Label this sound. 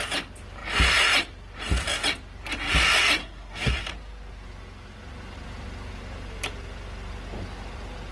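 motorcycle starter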